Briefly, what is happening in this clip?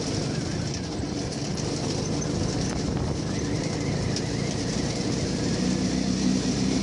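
Go-kart engine running while the kart drives along a dirt road, with steady road noise.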